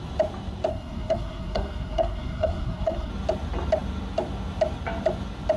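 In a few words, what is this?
stove igniter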